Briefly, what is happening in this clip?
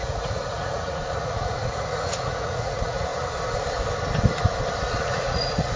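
Rebuilt Bulleid West Country class three-cylinder steam locomotive 34046 Braunton working a passenger train.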